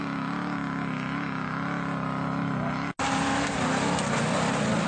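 Range Rover Classic off-roader's engine running under load as it climbs a steep, loose dirt slope, a steady engine note. The sound cuts out for an instant about three seconds in and returns with more rough, gritty noise around the engine.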